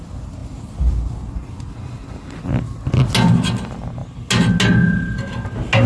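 A metal ladle working boiling water in a cast iron wok and pouring it over a hanging duck to scald and tighten its skin. It is quiet at first, then there are two short splashing clanks about two and a half and four seconds in, the second ending in a brief metallic ring.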